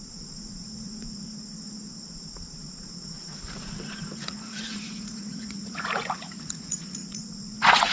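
Steady high-pitched insect chorus throughout. From about the middle come scattered clicks and rustling, and just before the end a brief loud burst of noise.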